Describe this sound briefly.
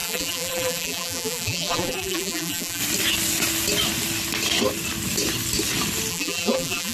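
Garlic, red chili and onion sizzling in hot oil in a black iron wok, with a metal spatula scraping and clicking against the pan as they are stirred.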